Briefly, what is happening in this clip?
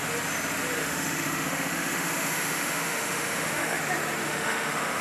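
Steady low drone from a standing diesel passenger train, running without change, with a faint murmur of voices underneath.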